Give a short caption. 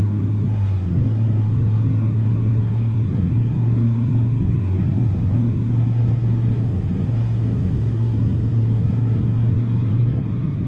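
A 2020 Harley-Davidson Forty-Eight's 1200 cc air-cooled V-twin, fitted with Khrome Werks slip-on mufflers, running steadily under way while riding.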